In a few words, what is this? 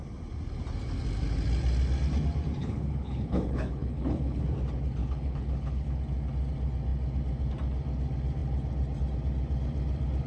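diesel locomotive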